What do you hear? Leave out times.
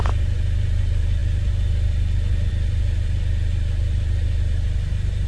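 A steady low hum.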